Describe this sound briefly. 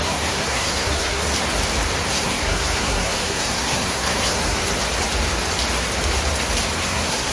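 Steady rain falling on a clay-tiled roof and leafy shrubs, an even hiss of many drops that holds without a break.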